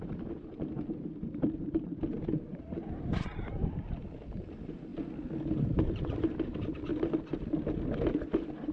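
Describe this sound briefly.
Mountain bike ridden fast down rough dirt singletrack, heard through a chest-mounted action camera: wind buffeting the microphone over the constant rattle and knocking of the bike and tyres on the bumpy trail, with a few sharper clacks.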